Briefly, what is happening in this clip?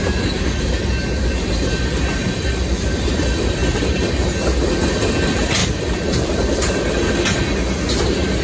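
Freight train cars rolling past.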